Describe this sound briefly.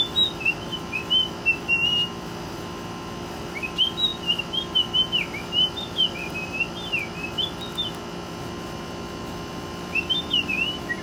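A person whistling short warbling phrases to a northern cardinal.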